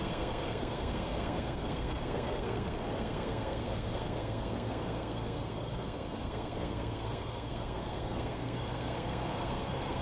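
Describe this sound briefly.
BMW R1200GS flat-twin engine running steadily at road speed, recorded on the moving bike with heavy wind rush on the microphone.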